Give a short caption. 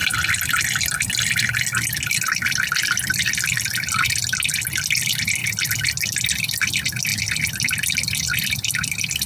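Used engine oil draining out of the oil pan of a Chevy Cobalt's 2.2 L Ecotec engine: a steady trickle with fine dripping ticks.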